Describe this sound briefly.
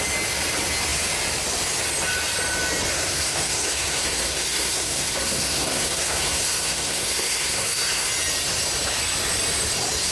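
Freight train of covered hopper cars rolling past: a steady noise of steel wheels on rail, with short high wheel squeals here and there.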